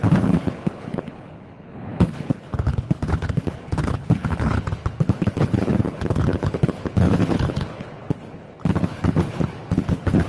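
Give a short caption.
Aerial fireworks finale barrage heard from the firing site.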